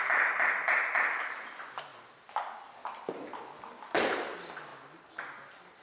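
Table tennis rally in a sports hall: the celluloid-type ball clicking off paddles and table, with one hard, loud forehand hit about three and a half seconds in and brief shoe squeaks on the hall floor. It opens with a fading run of evenly spaced taps, about three a second.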